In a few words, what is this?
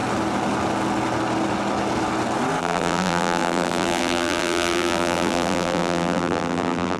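drag race car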